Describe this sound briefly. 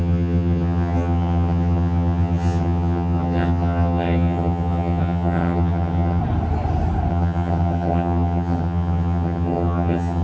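Cabin noise of a P3010 light-rail car running at speed: a steady rumble of wheels and running gear.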